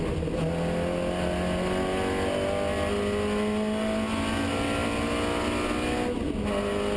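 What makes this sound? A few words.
race car engine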